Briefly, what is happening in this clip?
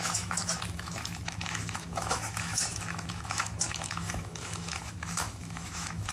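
Puppies eating from a stainless steel bowl: a busy run of small wet chewing and lapping noises, with light clicks and clinks of muzzles and food against the metal bowl, over a steady low hum.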